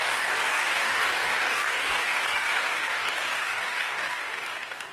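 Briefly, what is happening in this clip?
Audience applauding steadily.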